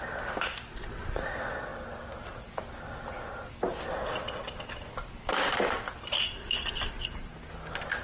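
Handling noises from a solar oven tube and its rubber plug being fitted by hand: scattered knocks and light clinks, with a quick run of sharp clinks about halfway through and a brief ringing just after.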